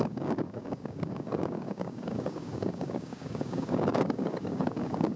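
Strong gale-force wind buffeting the microphone in rapid gusts, over the rushing noise of a rough, storm-driven sea.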